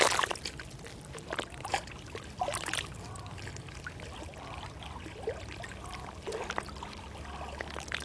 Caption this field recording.
Vaguelettes dans un tapis de roseaux brisés. Enregistreur Teac Tascam DAP1 extrait d'un CDR consacré aux vagues du lac du Bourget, Allures de vagues.